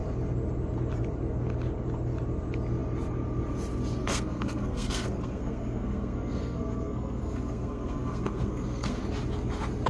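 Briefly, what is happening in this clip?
Low steady electrical hum with a faint steady high-pitched whine from a powered vacuum-fluorescent-display clock board.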